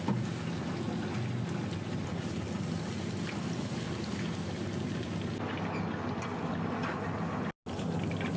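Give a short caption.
A soba noodle-making machine about seventy years old, running steadily with a low motor hum and a constant mechanical rush of noise.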